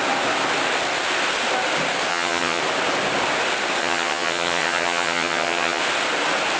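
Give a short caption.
A steady rushing noise with no breaks or changes.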